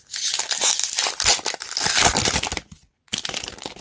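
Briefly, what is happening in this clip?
Magic: The Gathering booster pack's foil wrapper being torn open and crinkled.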